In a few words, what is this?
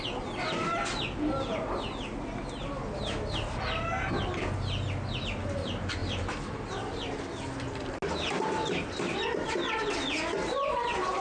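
chicken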